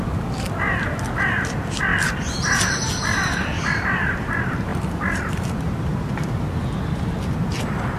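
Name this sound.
crow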